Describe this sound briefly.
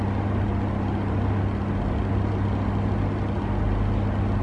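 Steady low hum over an even background rumble.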